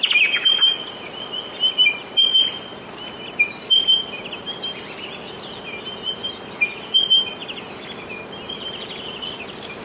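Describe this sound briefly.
Small birds chirping over and over at the same pitch.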